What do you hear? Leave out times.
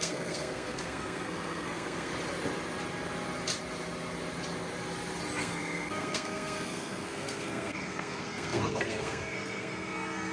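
Workshop noise: a steady machine hum with scattered short metal clicks and clinks as steel brake-shoe assemblies are handled and set on a metal rack. The background changes abruptly several times.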